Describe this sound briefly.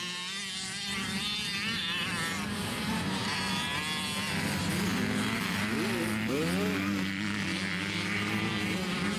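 Several 85cc two-stroke motocross bikes running on a dirt track, their engines overlapping and revving up and falling away as the riders go through the course.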